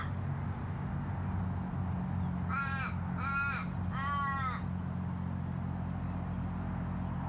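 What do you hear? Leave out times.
Crows cawing.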